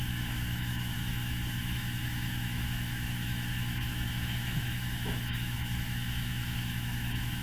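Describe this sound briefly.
Steady low hum of room background noise, with a few constant low tones and no distinct events.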